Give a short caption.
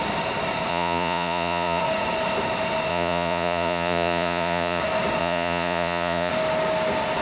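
Running sound inside a Kintetsu 1230 series two-car electric train (Hitachi GTO-VVVF drive) at speed: a steady rumble of the car on the rails with a high whine that slowly falls in pitch.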